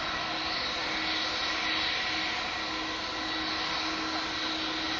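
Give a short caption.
Airbus A320-214's CFM56 jet engines at takeoff power as the airliner rolls down the runway and lifts off: a steady roar with constant whining tones.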